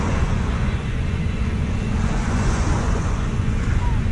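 Wind rumbling on the microphone, a steady low buffeting, with small waves washing on the shingle shore.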